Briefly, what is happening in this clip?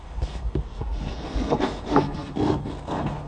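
A knife sawing back and forth through the baked rye crust of a kalakukko, a Finnish fish pie.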